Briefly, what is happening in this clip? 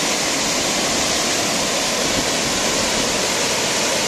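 A swollen waterfall carrying heavy muddy floodwater over a wide rock ledge, rushing steadily into a foaming pool.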